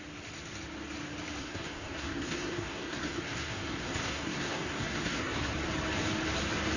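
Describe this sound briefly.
N-gauge model electric train running on model track: rapid clicking of wheels over the rail joints over a steady motor hum.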